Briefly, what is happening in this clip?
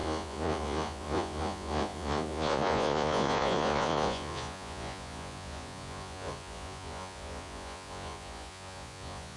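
Gondola cabin of the Genting Skyway cable car in motion.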